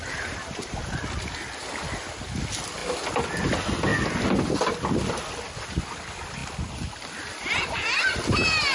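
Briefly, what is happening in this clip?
Shallow water splashing and lapping around a wooden dugout canoe, with wind buffeting the microphone. Irregular knocks and thuds come from the canoe and a plastic basket being handled.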